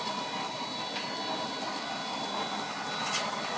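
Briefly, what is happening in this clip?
Small electric wheel motors of a mechatronics robot running under power, a steady mechanical whine with several high tones over a noisy hum.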